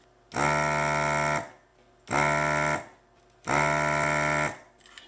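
Desoldering gun's vacuum pump buzzing three times, each for about a second, sucking solder off the leads of a transistor being removed from a circuit board.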